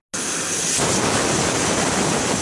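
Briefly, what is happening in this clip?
Stovetop pressure cooker letting off steam through its weighted whistle valve.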